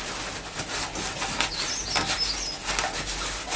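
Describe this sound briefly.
A cloth rag wiping oil off the underside of a car's oil pan, next to the drain plug.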